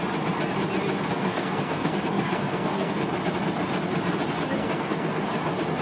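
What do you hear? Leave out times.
Climax geared steam locomotive running under way, its machinery and wheels on the rails making a steady clatter.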